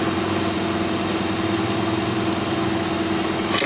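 Steady machine hum, like a fan or motor running, with one even tone. A single sharp click comes near the end.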